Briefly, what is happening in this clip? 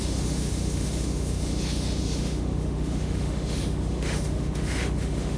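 A John Deere tractor's diesel engine left running at a steady idle.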